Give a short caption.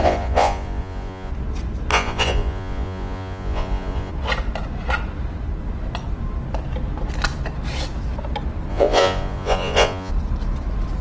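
Close-up handling sounds: a few sharp clicks and knocks as a small plastic stove case is opened and the stove handled.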